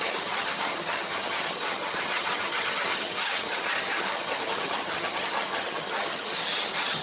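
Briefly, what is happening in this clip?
Paintbrush scrubbing acrylic paint back and forth across a stretched canvas, blending the blue of the sky.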